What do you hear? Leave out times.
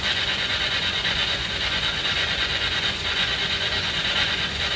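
SB7 spirit box sweeping through radio stations: a steady hiss of radio static with a few brief blips.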